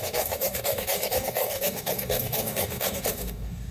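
Bottle gourd grated by hand on a flat metal grater: a quick, even rasping of back-and-forth strokes, about five a second, that stops about three seconds in.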